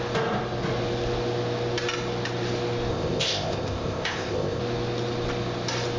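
Metal spatula scraping across a parchment-lined sheet pan and tapping its rim, several short strokes as baked cookies are lifted onto a paper plate, over a steady background hum.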